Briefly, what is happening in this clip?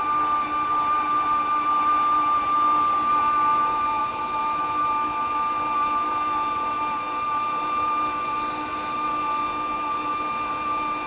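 KitchenAid stand mixer motor running at speed 6, driving the pasta extruder's auger as it pushes dough through a small-macaroni die: a loud, steady mechanical whine.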